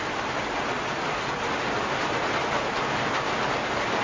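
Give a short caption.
Steady rain, falling without a break or any single loud drop.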